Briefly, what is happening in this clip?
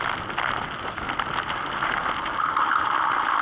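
Bicycle rolling fast over a rough dirt track: tyre noise with a dense run of rattles and clicks.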